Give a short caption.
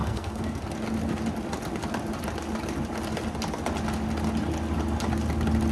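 A boat's engine running with a steady low hum over a constant rushing noise.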